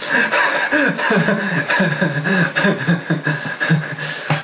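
A man laughing hard in a long run of quick, rhythmic bursts of laughter that stops abruptly near the end.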